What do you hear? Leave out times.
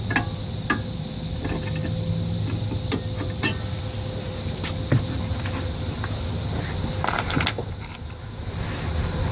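Minivan rear drum-brake shoes and their spring hardware being handled and fitted on the backing plate: scattered light metallic clicks and taps at irregular moments, over a steady low hum.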